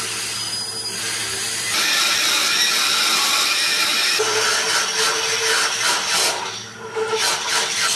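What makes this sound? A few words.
lathe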